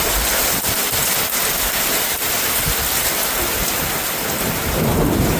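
Heavy rain pouring steadily, with a few sharp drop hits. A low rumble of thunder swells about four and a half seconds in.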